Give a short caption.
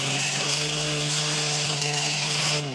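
6x6 cane truck's engine running hard.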